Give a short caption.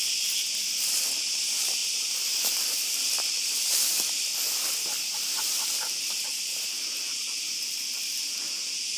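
Cicadas singing in a steady, high-pitched chorus, with scattered footsteps and rustles through dry vegetation.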